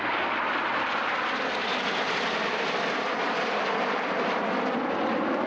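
Formation of BAE Hawk T1 jet trainers flying overhead, with the steady noise of their Rolls-Royce Turbomeca Adour turbofan engines.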